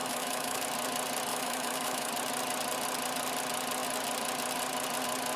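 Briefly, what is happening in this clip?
Volkswagen 2.5-litre inline five-cylinder engine idling steadily while it misfires on one cylinder, a fault the mechanic traces to the ignition coil's secondary winding, maybe open.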